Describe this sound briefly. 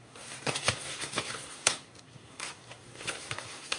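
Crisp paper banknotes being counted by hand, each note flicked and laid down with a short rustle and snap, in a faint, irregular run.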